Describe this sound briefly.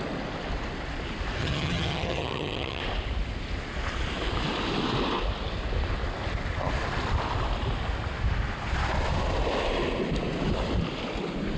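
Small waves washing up onto a sandy beach.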